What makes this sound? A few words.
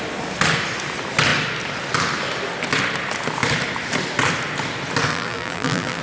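basketball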